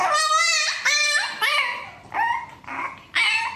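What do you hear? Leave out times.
A puppy whining and howling in a run of wavering, high cries.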